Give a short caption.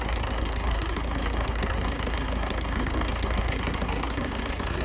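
Ford 5000 tractor engine running steadily as the tractor is driven slowly.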